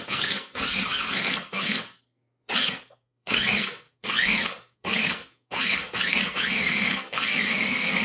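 Small electric food processor pulsed about ten times, each pulse a short rising and falling motor whine, the last one held longer near the end. The blade is chopping a sauce of chilies and tomatoes to a chunky texture.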